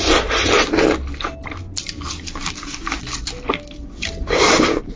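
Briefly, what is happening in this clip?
Close-miked chewing and biting of boiled crab meat with its innards, a rapid run of short mouth noises with brief pauses.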